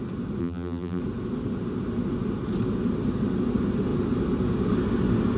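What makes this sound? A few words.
wind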